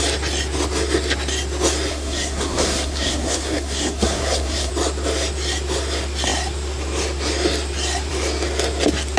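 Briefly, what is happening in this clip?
Carbon-steel blade of a KA-BAR Pestilence Chopper carving shavings from alligator juniper: a continuous run of short scraping strokes of steel on wood.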